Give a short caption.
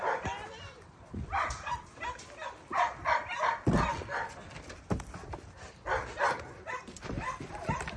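Nine-month-old German Shepherd barking again and again during protection bite work, mixed with men's voices.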